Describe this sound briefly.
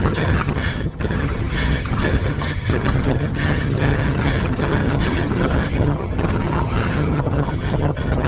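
Mountain bike descending a rocky dirt singletrack: tyres rolling and crunching over dirt and stones, with the chain and frame rattling on every bump and wind buffeting the microphone.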